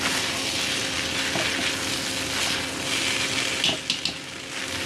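Hakka noodles sizzling in a hot wok as they are stir-fried and tossed with a spatula, near the end of cooking just after soy sauce went in. A few sharp clicks of the spatula on the pan come about four seconds in.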